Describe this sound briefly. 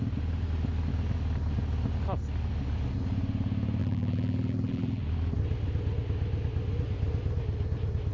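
Harley-Davidson Heritage Softail Classic's V-twin engine running under way. Its pitch repeatedly climbs under throttle and drops back, several times.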